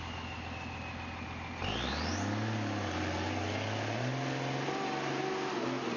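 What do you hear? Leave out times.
M35A2 deuce-and-a-half's turbocharged multifuel inline-six working hard through mud, its revs climbing and falling with the throttle.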